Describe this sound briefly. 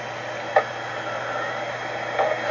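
Steady low hiss and hum from an audio recording being played back.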